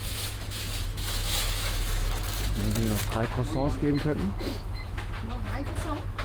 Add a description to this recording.
morgens in der bäckerei, tütenrascheln, bestellungen, wechselgeld, soundmap nrw - social ambiences - sound in public spaces - in & outdoor nearfield recordings